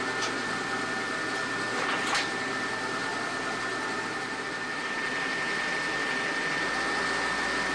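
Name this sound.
car engine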